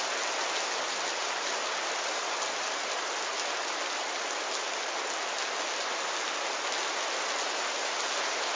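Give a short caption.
Heavy rain pouring down in a steady, dense hiss, with the patter of individual drops hitting surfaces.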